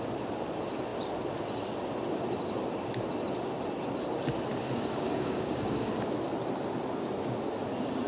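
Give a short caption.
Outdoor meadow ambience.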